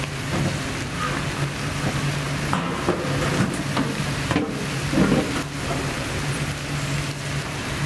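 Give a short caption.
Food sizzling steadily as it fries, with a low steady hum underneath and scattered taps and clicks.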